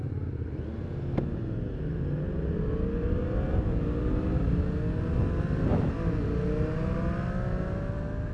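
Motorcycle engine accelerating through the gears, its pitch rising in several sweeps and dropping back at each upshift, over rushing wind noise. A single sharp click comes about one and a half seconds in.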